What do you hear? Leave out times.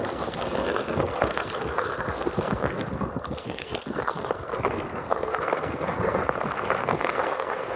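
Onewheel Pint X electric board's tyre rolling over a gravel and dirt trail: a steady crunching rumble that swells and eases with speed.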